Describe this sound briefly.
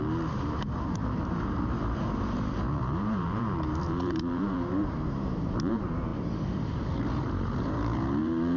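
Motocross bike engine revving hard, its pitch climbing and dropping off again and again, over a steady rush of noise.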